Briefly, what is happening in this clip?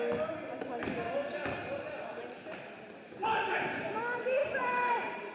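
A basketball is dribbled on a gym floor, with players and spectators shouting and calling out around it in the echoing hall.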